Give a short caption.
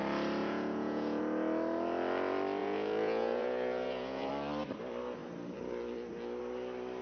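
Honda RC211V's 990 cc Big Bang V5 four-stroke racing engine at full throttle.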